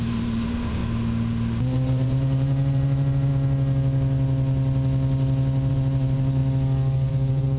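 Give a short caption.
Cabin drone of a Britten-Norman Trislander in flight, its three six-cylinder Lycoming piston engines and propellers running steadily.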